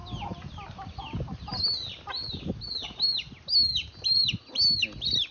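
A chick peeping loudly and insistently, about two sharp rising-and-falling peeps a second, starting about two seconds in. Before that, softer chirps and clucking from chickens.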